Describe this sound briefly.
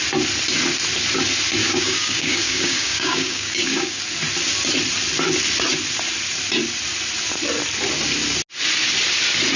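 Onion, garlic and chicken pieces sizzling in oil in a large wok, with a metal spatula scraping and clacking against the pan in irregular strokes as it stirs.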